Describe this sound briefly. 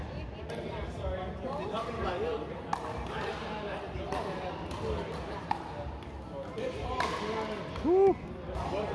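Pickleball rally: a hard plastic ball is struck back and forth by paddles in a run of sharp, irregular hits and bounces on the wooden gym floor.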